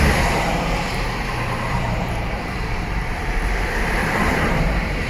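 Steady outdoor road-traffic rumble with a low hum.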